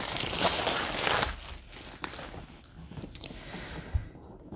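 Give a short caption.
Plastic shrink wrap being torn off a new board game box and crinkled.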